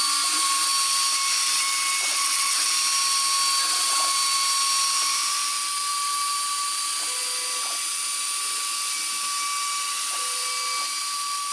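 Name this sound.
CNC router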